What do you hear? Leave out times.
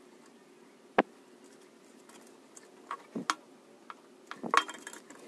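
Sparse light clicks and taps of hand-soldering work on a thin aluminium LED channel.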